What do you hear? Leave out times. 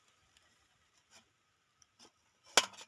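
Small knife cutting and scraping into a raw green mango: scattered short slicing strokes.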